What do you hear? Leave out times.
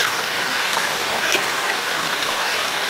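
Small creek running over rocks, a faint steady water sound.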